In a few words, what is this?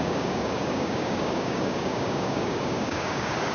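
creek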